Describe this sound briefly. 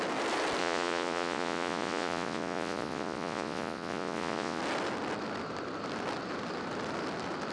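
Wind buffeting a skydiver's camera microphone.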